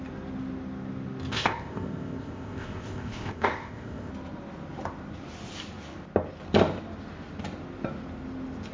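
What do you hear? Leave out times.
Chef's knife cutting pineapple into chunks, each stroke ending in a sharp knock on a wooden cutting board.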